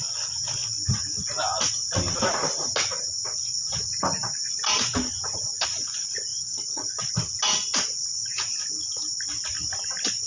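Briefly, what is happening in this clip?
Steady high-pitched insect chorus, with irregular sharp knocks and thuds as oil palm fruit bunches are speared on spiked poles and tossed into a metal tractor trailer.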